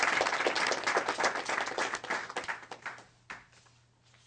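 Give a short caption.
Audience applauding, many hands clapping at once.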